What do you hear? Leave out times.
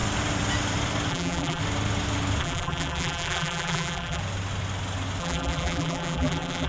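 Komatsu PC200 excavator's diesel engine running steadily, with a few sharp knocks from the work.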